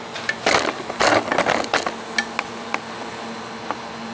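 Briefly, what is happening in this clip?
Metal clanks, knocks and rattles of tools and a battery cell being handled and set into a steel bench vise. The knocks come in a few bunches, with a faint steady hum under them.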